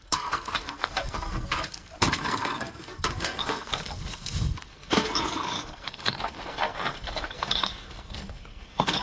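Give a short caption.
Aluminium drink cans and glass bottles clinking and knocking together, with a plastic bin bag rustling, as gloved hands rummage through a bag of rubbish.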